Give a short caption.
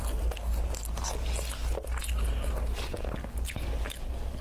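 Close-miked eating sounds: biting into and chewing a soft cream-filled pastry, with sharp wet mouth clicks and crackles of the crust, over a steady low hum.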